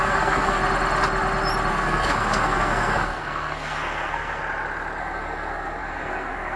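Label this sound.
diesel engine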